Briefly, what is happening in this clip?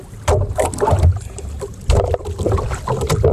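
Wind buffeting the microphone, with waves slapping against the hull of a small outrigger boat, in uneven surges.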